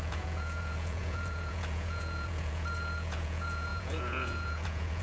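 Backup alarm beeping steadily at one pitch, a little faster than once a second, over the low steady running of a diesel engine.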